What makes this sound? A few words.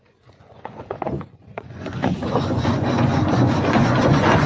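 rubbing noise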